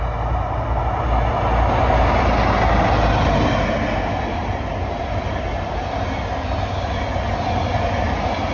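Locomotive-hauled Intercity train passing close by on mainline track. It is loudest about two and a half seconds in as the front of the train goes by, then gives way to the steady rolling noise of a long rake of coaches' wheels on the rails.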